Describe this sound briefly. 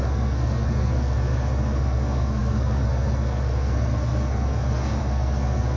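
Caterpillar 375L excavator's diesel engine idling steadily, heard from inside the cab as a constant low rumble. A faint hiss comes and goes a few times.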